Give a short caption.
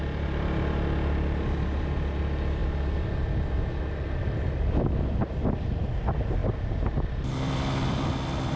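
Motor scooter engine running steadily while riding along, with wind noise on the microphone.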